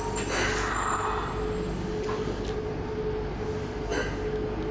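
Yokohama Municipal Subway Blue Line 3000-series train braking to a stop at a platform: a high brake squeal and hiss that fade out about two seconds in, over a steady hum from the train, with a short click or two near the end.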